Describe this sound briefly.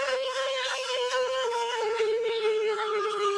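Pole-mounted outdoor tornado warning siren sounding a wail, the tornado warning signal.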